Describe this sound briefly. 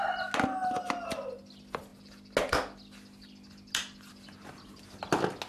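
Sharp clicks and knocks of a plug and cable being handled and plugged in.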